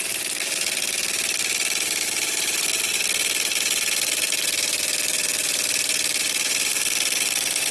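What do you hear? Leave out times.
Microcosm M89 miniature steam engine running steadily on steam from its boiler, a fast even mechanical beat over a hiss.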